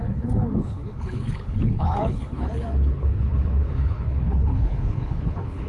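Wind rumbling on the microphone, with brief faint voices in between.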